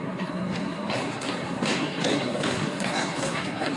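Footsteps on a concrete floor: a run of short, sharp steps, about two to three a second, starting about a second in.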